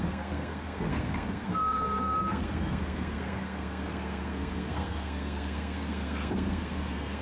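A vehicle engine running steadily, with a short single-tone beep a little under one and a half seconds in.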